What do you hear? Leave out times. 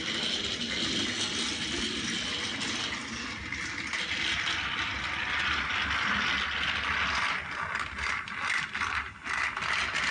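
Motorized Thomas & Friends toy engines Gordon and Winston running on plastic track: a continuous small-motor and gear whir with the wheels rattling and clattering over the track joints.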